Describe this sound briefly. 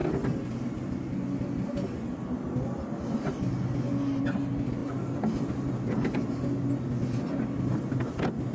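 Hydraulic excavator's diesel engine running steadily at working speed while earth is moved, with scattered sharp knocks and clunks from the bucket and soil throughout.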